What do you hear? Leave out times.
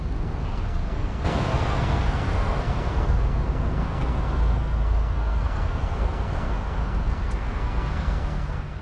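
City street traffic noise: a steady wash of passing cars and other road vehicles, with a heavy low rumble.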